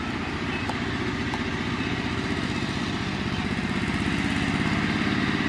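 Kubota RT140 walking tractor's single-cylinder diesel engine running under load with a fast, even thump as it pulls a trailer full of rice sacks. It grows louder over the last couple of seconds.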